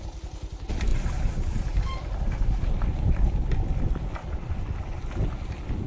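Wind buffeting the microphone: a loud, low rumbling noise that comes in abruptly about half a second in, with a vehicle's engine running beneath it.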